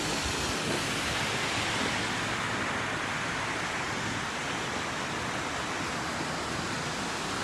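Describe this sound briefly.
Steady hiss of heavy rain, with car tyres swishing through water on a flooded street.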